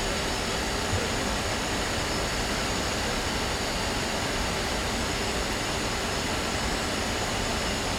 Zamenhofstraat, Amsterdam, Nederland - Wasted Sound Albermale
Wasted Sound of a factory
Noord-Holland, Nederland, 6 November 2019